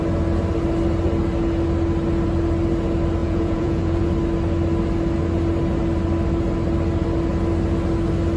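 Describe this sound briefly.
Volvo B7TL double-decker bus driving at a steady speed, heard from inside on the upper deck.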